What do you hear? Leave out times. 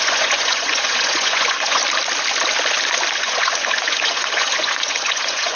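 Running water trickling and burbling steadily, an even stream-like rush full of tiny splashes, with no rise and fall.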